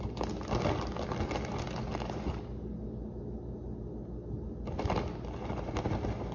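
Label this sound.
plastic bag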